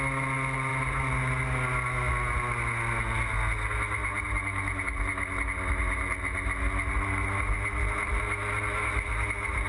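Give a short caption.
Puch Maxi moped's single-cylinder two-stroke engine running at cruising speed.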